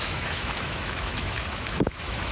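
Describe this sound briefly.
Steady rain falling.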